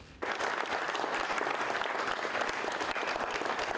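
Audience applauding. The clapping starts suddenly about half a second in and then holds steady.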